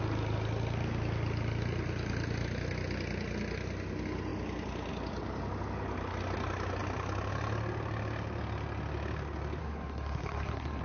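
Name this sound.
tractor engine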